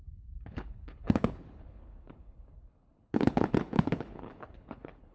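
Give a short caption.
Professional fireworks display: a few scattered bursts.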